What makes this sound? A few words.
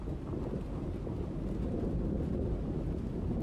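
rumble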